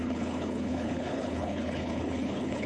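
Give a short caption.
Light turbine helicopter running on the ground with its rotors turning: a steady engine and rotor noise.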